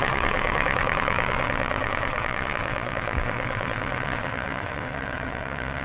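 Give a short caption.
Massey Ferguson 500 combine harvester with its 94-horsepower engine running while it works in the field.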